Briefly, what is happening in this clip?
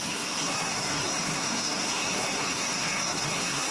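Carrier jet at full power on catapult launch.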